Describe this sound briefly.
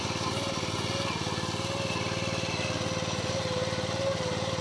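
MTD 750 power weeder's engine running at a steady speed under load while its rotary tines till dry soil.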